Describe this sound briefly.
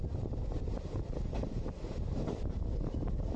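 Indian Railways express train running through a station at speed, heard from the open coach door: a steady heavy rumble of the wheels on the rails with many small clicks, and wind buffeting the microphone.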